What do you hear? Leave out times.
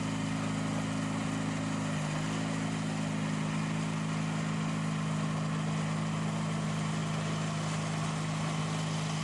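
The 18 hp Briggs & Stratton horizontal twin of a Sears/Roper GT18 garden tractor running steadily under load, driving a 42-inch shaft-driven snowblower that is throwing snow.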